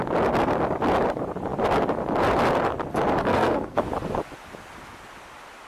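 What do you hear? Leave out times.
Gusty wind buffeting the microphone.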